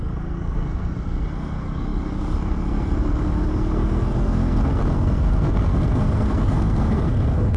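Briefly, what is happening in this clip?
2024 Husqvarna Svartpilen 401's 399 cc single-cylinder engine running steadily under wind rush on the microphone.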